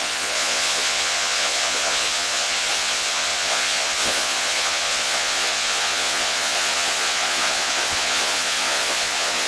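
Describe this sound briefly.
Rushing water of a waterfall.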